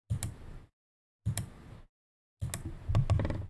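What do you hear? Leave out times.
Computer mouse and keyboard clicking in short runs of quick ticks, with spells of dead silence between the runs.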